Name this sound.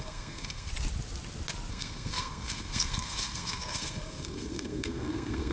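wood fire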